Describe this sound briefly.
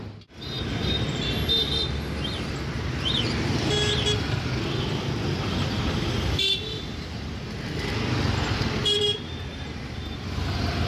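Mixed road traffic of motorcycles, scooters and cars running across a level crossing.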